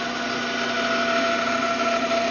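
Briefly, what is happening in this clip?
Band saw running.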